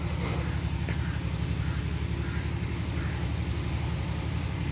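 Steady low hum of an engine running at idle, even and unchanging throughout.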